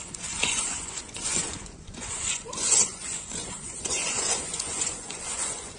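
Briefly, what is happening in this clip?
Peanuts in their shells being stirred through hot sand in a wide iron pan with a wire-mesh skimmer: gritty scraping and rustling of shells and sand against the metal, in repeated strokes.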